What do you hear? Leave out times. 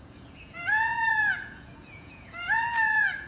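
Indian peafowl calling.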